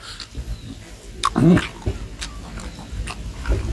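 Close-up eating sounds: wet chewing and lip-smacking on a mouthful of rice and smoked pork, scattered short clicks, with one louder short grunt about one and a half seconds in.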